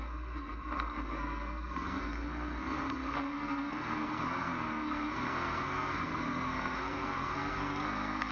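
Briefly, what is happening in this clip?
Dirt-track race car's engine heard from on board, running loud, its pitch rising and falling as the throttle comes on and off around the oval, over a steady rush of wind and road noise.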